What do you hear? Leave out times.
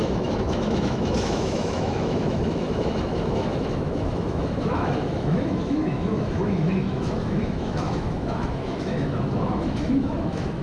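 Wooden roller coaster train running along its track, a loud steady rumble and clatter.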